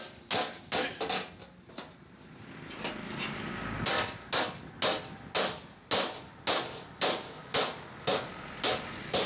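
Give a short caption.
Hand hammer striking a steel sheet laid over a steel rail, bending it into a curved concrete-mixer drum panel.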